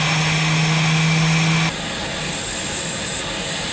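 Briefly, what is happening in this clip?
Military jet engines running on the ground: a turbine whine over steady hiss.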